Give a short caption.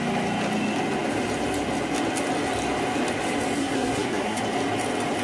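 Metal lathe running while a single-point tool cuts a trapezoidal thread into a steel shaft.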